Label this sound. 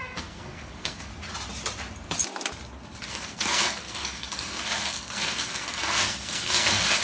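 plastic bag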